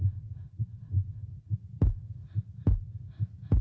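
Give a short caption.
A heartbeat-like throbbing pulse in a dramatic soundtrack.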